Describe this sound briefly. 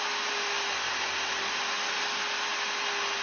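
Corded electric drill in a drill stand running steadily while peck drilling a 4 mm pilot hole through two clamped 10 mm aluminium plates.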